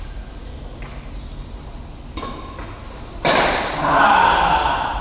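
Badminton rally in an echoing hall: a couple of faint shuttlecock hits, then a sharp, loud racket strike on the shuttlecock about three seconds in that rings in the room, followed by a brief shout.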